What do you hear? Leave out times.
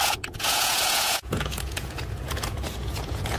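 Machined aluminium adapter plate sanded on abrasive paper laid on a sheet of glass, lapping its mating face flat.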